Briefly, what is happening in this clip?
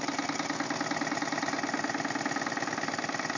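Jensen Model 35 toy steam engine running steadily, its cylinder chuffing in a rapid, even beat.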